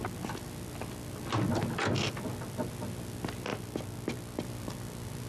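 A door being unlatched and opened: a few sharp clicks and knocks, the loudest about one and a half seconds in, followed by several lighter taps.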